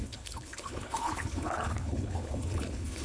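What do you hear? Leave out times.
Paddles dipping and water splashing alongside a small canoe-style boat being paddled, with a few separate stroke splashes over a faint low rumble.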